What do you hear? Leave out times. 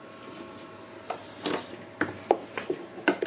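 Scattered knocks and rubbing clicks from handling close by.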